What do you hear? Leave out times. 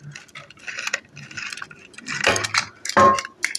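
Irregular small plastic clicks and taps as a Plarail EH500 toy locomotive is turned over and handled.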